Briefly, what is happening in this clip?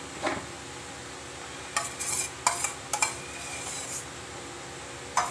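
Steel spoon scraping and tapping inside a small stainless-steel bowl, knocking mashed potato out onto a steel plate: a string of short clinks and scrapes.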